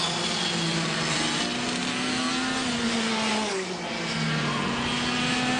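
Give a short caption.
Racing go-kart engines revving hard, several karts at once.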